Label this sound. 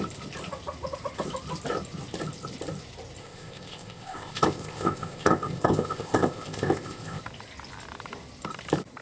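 grinding stone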